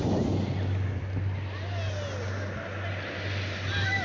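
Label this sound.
ocean surf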